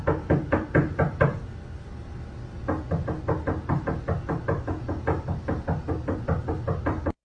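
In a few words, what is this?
door knock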